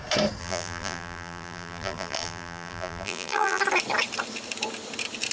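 Small clicks and taps of a screw and fingers on the metal deck of an electric scooter as the screw is threaded in by hand, with a short cluster of rapid clicks a little past halfway through.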